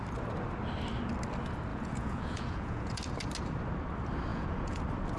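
Steady low outdoor rumble, with a short cluster of sharp clicks and taps about three seconds in as a small mangrove snapper is swung aboard and handled over a fibreglass boat deck.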